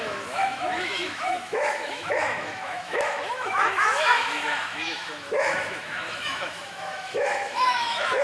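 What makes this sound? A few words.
dog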